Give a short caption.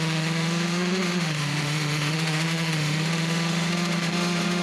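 Electric multicopter motors and propellers running close to the onboard keychain camera, a steady whir whose pitch rises and falls with the throttle.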